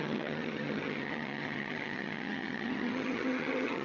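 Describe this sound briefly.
JCB tracked excavator running steadily with a held engine tone, with several loud clanks and scrapes of metal on rock and rubble.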